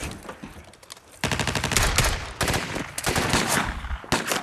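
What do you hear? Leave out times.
Automatic rifle fire in rapid bursts.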